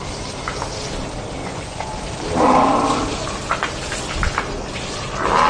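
Water jet from a garden hose spraying onto buffaloes' backs and splashing onto the concrete floor, a steady hissing patter. It swells louder twice, around the middle and near the end, with a few small splashes between.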